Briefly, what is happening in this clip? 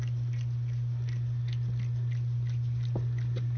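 A cat chewing and licking wet canned food from an open tin.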